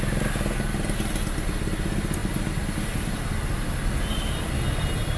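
Maruti Suzuki WagonR K-series engine idling steadily on CNG, running smoothly with no misfire or hunting after its wiring fault was repaired. A brief high-pitched tone sounds near the end.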